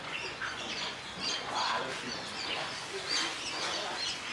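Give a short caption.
Many small birds chirping, short high chirps overlapping one another without pause.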